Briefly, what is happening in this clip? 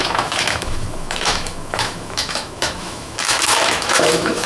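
Plastic food packaging being handled: crinkling and tearing of packets, with scattered clicks.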